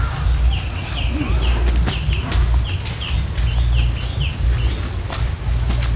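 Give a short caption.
Outdoor ambience: a steady high-pitched insect trill with scattered short bird chirps, over a low rumble and a few light clicks.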